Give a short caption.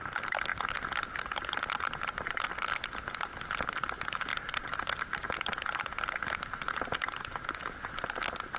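Heavy rain striking a waterproof camera case on a moving bicycle: dense, irregular sharp taps of raindrops on the plastic housing over a steady muffled hiss.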